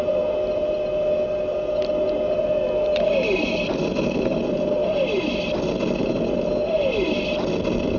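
Sound unit of an RC M1A2 Abrams tank playing its engine-idle effect through the model's small speaker. It is a steady hum with a falling whine that repeats about every two seconds, as a looped sample would.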